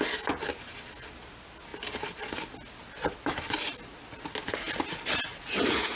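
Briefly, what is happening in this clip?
Paper and a cloth strip being handled while hand-stitching: soft rustling and crinkling, with a handful of sharp clicks and taps scattered through it.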